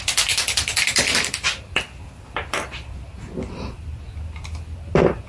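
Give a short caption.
Correction pen being shaken.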